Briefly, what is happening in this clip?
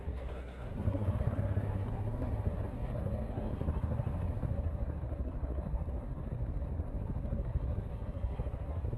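2015 KTM 690 Enduro R's single-cylinder engine ticking over.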